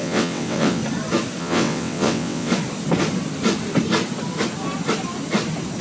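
Steam locomotive running slowly, its exhaust chuffing in an even beat of about two a second over a steady hiss.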